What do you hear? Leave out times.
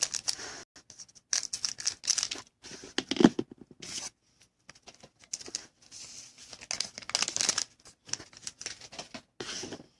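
Trading cards and a foil pack wrapper being handled: crinkling of the wrapper and cards rubbing and sliding against each other. It comes in short bursts with brief pauses, as the cards of a fat pack are worked through from the bottom of the stack.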